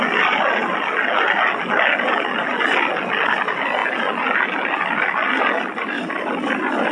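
Steady rushing road and wind noise of a moving vehicle, with no distinct engine note standing out.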